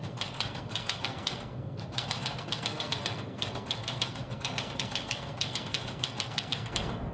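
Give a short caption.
Fast typing on a keyboard, keys clicking in long continuous runs broken by a few short pauses.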